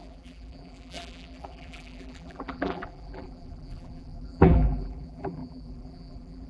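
A wooden front door shut with a single heavy thud a little past halfway through, among a few soft clicks and rustles.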